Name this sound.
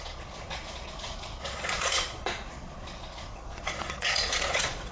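cat toy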